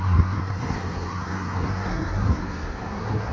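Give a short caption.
Road traffic on a city street: cars driving past close by, with a steady low engine and tyre noise and a few louder swells as vehicles pass.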